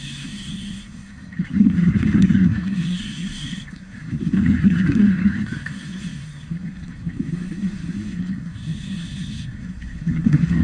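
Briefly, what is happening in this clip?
Scuba diver breathing through a regulator underwater.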